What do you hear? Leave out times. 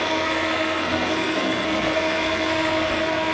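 Steady machine hum: an even hiss with a few constant tones, unchanging throughout.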